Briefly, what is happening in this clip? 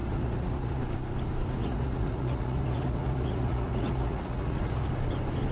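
1996 Kawasaki Ninja ZX-11's inline-four engine cruising at a steady highway speed, one even drone that neither rises nor falls, with wind and road noise over it.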